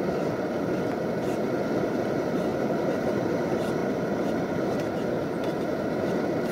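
Steady low rushing background noise, with faint light clicks now and then of a spoon against a metal pot during eating.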